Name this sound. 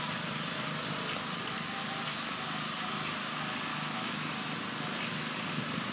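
blower fan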